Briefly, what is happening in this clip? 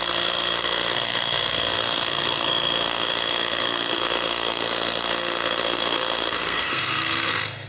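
Dekton DK-2603BL cordless rotary hammer drill boring a 10 mm masonry bit into a block of bluestone, running steadily with a high whine.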